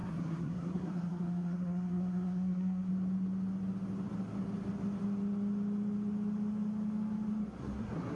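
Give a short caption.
Bogdan A20110 city bus heard from inside the passenger cabin while driving.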